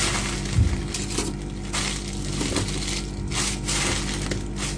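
A plastic bag of corn flakes crinkling and crackling under pressing hands as the air is squeezed out of it, readying the flakes for crushing. A soft thump about a second in.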